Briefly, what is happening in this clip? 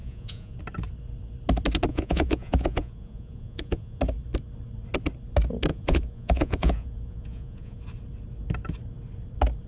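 Computer keyboard typing: scattered keystrokes in a few short bursts with pauses between.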